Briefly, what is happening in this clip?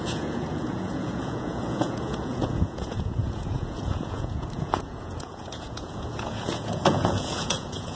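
Steady rustling with scattered crackling clicks: footsteps through grass and woodchip mulch while a small basket is carried.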